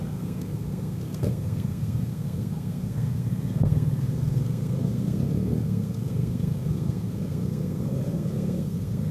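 A steady low, engine-like hum, with a single sharp click about four seconds in.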